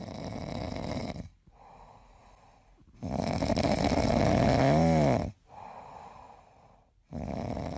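Kitten snoring in its sleep: three louder snoring breaths with quieter breathing between, the middle snore carrying a tone that rises and falls.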